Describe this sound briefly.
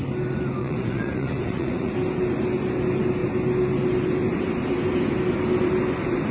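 Jet engines of a Boeing airliner taxiing in toward the stand: a steady rushing noise with a constant hum beneath it, growing gradually louder and brighter as the aircraft approaches.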